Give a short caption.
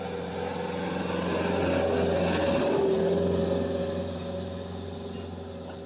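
A motor vehicle passing by.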